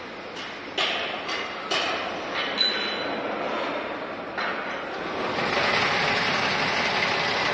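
Steady mechanical clatter of braiding machines running, with several sharp metallic clanks from about half a second in as parts inside the machine's guide ring are handled.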